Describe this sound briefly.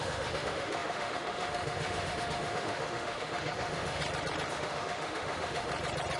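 Lister SR3 three-cylinder air-cooled diesel engine running steadily at idle on its first run after a rebuild. The owner suspects one cylinder is not getting enough fuel.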